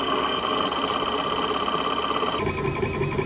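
RB3 FDM 3D printer printing, its stepper motors driving the print head in a steady whine of several pitches. The pitch pattern changes about two and a half seconds in as the head changes moves.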